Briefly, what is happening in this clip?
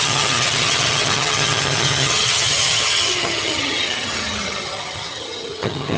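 Festool TS 75 track saw with its dust extractor running.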